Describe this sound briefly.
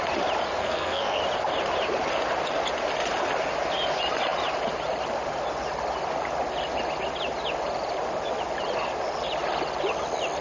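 River water running steadily.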